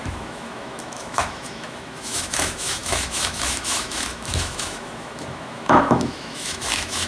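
Applicator head of a Kiwi sneaker cleaner bottle scrubbing back and forth over the knit upper of an Adidas Yeezy Boost 350 V2, a rhythmic rubbing of about three strokes a second. A sharp knock comes about one and a half seconds in, and a louder one near the six-second mark.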